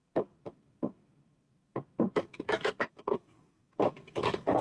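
Soft, irregular clicks and rustles of cardstock being trimmed and handled on a paper trimmer. A few isolated ticks come first, then a denser run of clicks from about two seconds in.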